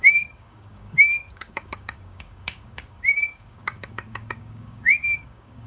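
A person whistling short rising notes, four of them a second or two apart, to call a hand-reared spotted dove chick over to the hand. Runs of sharp clicks come between the whistles.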